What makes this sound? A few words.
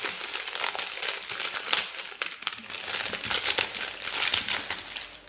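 plastic packet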